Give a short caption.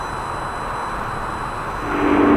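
Distant jet engine noise from a twin-engine wide-body airliner climbing away after take-off, heard as a steady, even noise.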